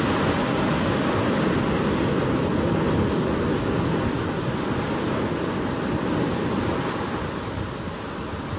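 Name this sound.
ocean waves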